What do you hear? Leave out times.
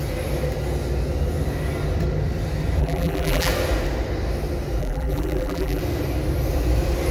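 Electric RC drift car's brushless motor whining up and down in pitch as it is throttled through drifts, with tyre noise on concrete.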